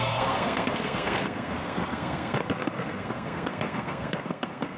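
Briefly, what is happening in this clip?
Fireworks going off: a rapid, irregular series of sharp bangs and crackles over a low rumble.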